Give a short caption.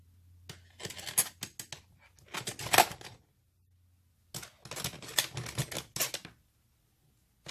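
Nissan Leaf lithium battery modules in metal cases and their spacers being slid down threaded rods and set onto a stack.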